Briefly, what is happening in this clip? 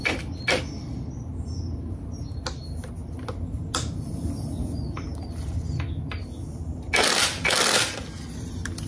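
Hand tools clicking and clanking against metal on the bolts of a Mazda MX-5 mk1 engine during reassembly.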